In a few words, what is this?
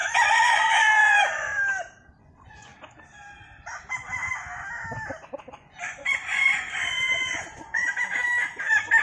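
rooster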